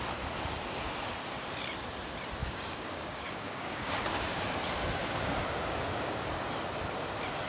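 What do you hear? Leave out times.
Steady wash of surf and waves, with wind buffeting the microphone in a low, flickering rumble.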